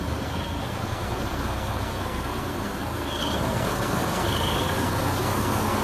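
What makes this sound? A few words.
truck engine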